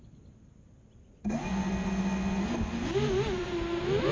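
Brushless motors and propellers of an Emax Nighthawk 200 FPV racing quadcopter whining, cutting in suddenly about one and a half seconds in, the pitch rising and falling with the throttle.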